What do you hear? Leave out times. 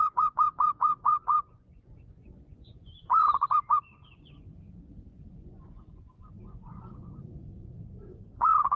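Zebra dove (perkutut) calling. It opens with a rapid run of about ten short cooing notes.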